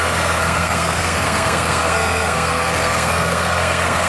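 Scania truck's diesel engine running steadily as it pulls two loaded tipper trailers, a steady low drone that does not rise or fall.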